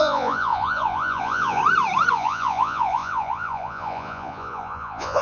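Police car siren in a fast yelp, its pitch warbling up and down about four times a second and growing fainter over the last couple of seconds. A brief thump comes near the end.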